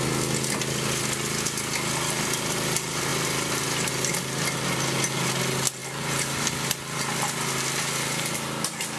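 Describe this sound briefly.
Small gas engine of a walk-behind trencher running steadily as it cuts rows in the soil.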